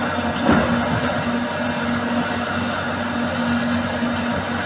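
Heavy demolition excavators running steadily with a humming engine tone, and one sharp knock about a second in.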